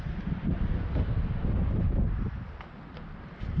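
Wind buffeting the microphone outdoors: a low gusting rumble that eases briefly about three seconds in.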